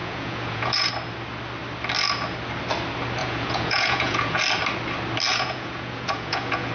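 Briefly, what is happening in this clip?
A thread tap being turned by hand into a steel plate with a ratcheting tap handle.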